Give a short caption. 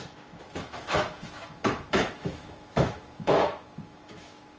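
Wooden cladding boards being handled and pushed into place on a wooden door frame: scattered wood-on-wood knocks and rubbing.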